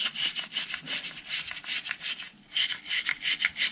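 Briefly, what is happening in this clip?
Small wire brush scrubbing the inside of a lawnmower carburettor float bowl in quick, scratchy back-and-forth strokes, with two short pauses. It is cleaning dirt and light rust out of the bowl.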